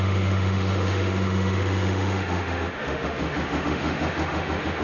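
Diesel pulling pickup's engine running at steady high revs, then about two and a half seconds in the note changes to a lower, rapid even throbbing.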